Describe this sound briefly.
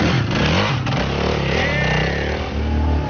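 Dirt bike engine revving up and down as it is ridden through soft sand.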